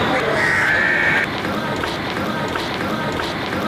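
Outdoor street ambience: a crow caws once, then light footsteps tick along, about two or three steps a second.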